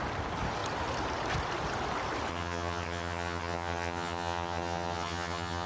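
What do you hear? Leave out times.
Shallow river flowing over a gravel bed: a steady rush of running water.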